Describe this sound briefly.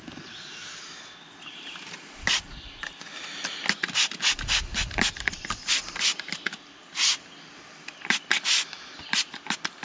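Plastic trigger spray bottle squirting soapy water onto a tire.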